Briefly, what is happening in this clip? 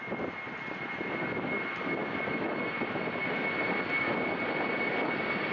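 Boeing 747-400's four GE CF6-80C2 turbofan engines at takeoff thrust during the takeoff roll: a high whine over a broad rumble that grows louder as the jet passes close.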